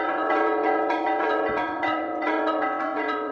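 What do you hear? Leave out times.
Four church bells, tuned to B, A-flat, E and D, ringing a Maltese solemn peal (mota solenni). Rapid, overlapping strikes keep the bells sounding continuously, their tones hanging and blending.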